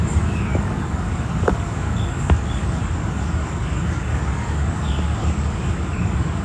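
Outdoor ambience: a steady low rumble with a few faint bird chirps scattered through it, and two sharp clicks just under a second apart about one and a half seconds in.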